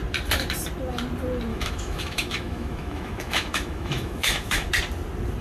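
Hard plastic parts of a take-apart toy bulldozer kit clicking and knocking as they are handled and screwed together. Three sharp clicks close together, about four and a half to five seconds in, are the loudest.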